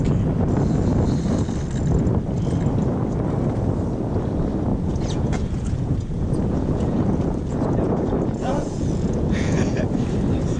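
Steady wind noise buffeting the microphone over the sound of the boat and sea, with a few brief faint voices near the end.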